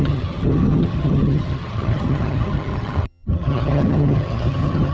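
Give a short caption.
Bicycle riding noise on the camera's microphone: wind buffeting in an even, pulsing rumble over a steady hum from the moving bike.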